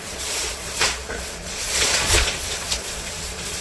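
Plastic grocery bag rustling and crinkling as it is handled and tied up, with a few light knocks and a dull thump a little past the middle.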